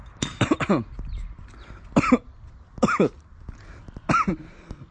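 A man coughing and clearing his throat in a run of short voiced coughs, roughly one a second, right after gulping water from a garden hose.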